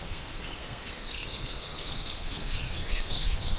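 Several birds singing in the pre-dawn chorus: scattered short chirps and rising-and-falling whistled notes, with a quick burst of high notes near the end. Underneath runs a steady high-pitched hiss, with a few soft low thumps.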